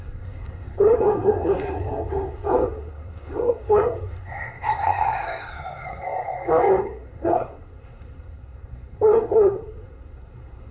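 Rooster crowing, two long drawn-out crows, the second falling in pitch at the end, with shorter sharp calls between and a quick double call near the end.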